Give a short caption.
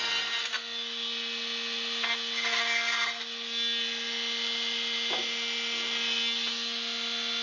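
Milwaukee cordless oscillating multi-tool running steadily with a constant hum, its blade cutting through the wooden tabs of a walnut board in repeated short passes.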